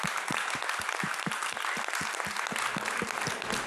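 Audience applauding, a steady patter of many hands with sharp individual claps close to the microphone, about three a second, standing out above it.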